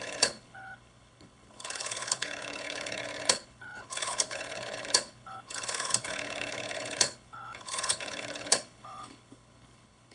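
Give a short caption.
Bell System 500 rotary telephone being dialled: the rotary dial whirs and clicks as it runs back, and after each digit a short two-tone touch-tone beep comes from the handset earpiece as the DialGizmo pulse-to-tone converter turns the dial pulses into tones. There are about ten such beeps.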